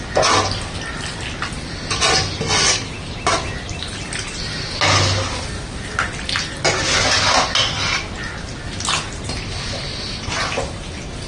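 A long metal spoon stirring chicken in thin curry gravy in a metal pot: wet sloshing with scrapes and knocks of the spoon against the pot, in irregular strokes every second or two, the sharpest knock about five seconds in.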